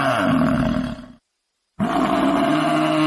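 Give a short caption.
Buffalo calling: two long, low calls.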